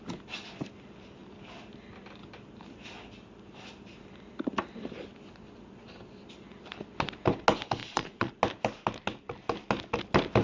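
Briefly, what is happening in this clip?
Purple slime being poked, pressed and folded by hand, giving short wet clicks and pops as air pockets squeeze out.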